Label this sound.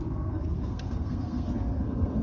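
tennis racket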